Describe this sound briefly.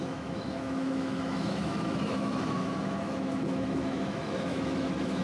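A train running along the track, heard from inside the driver's cab: a steady hum with several held tones over the rumble and rattle of the wheels on the rails.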